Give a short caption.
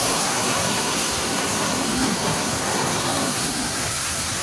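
High-pressure car wash wand spraying water onto a car's bodywork: a steady hiss of spray that shifts in tone now and then as the jet moves over the panels.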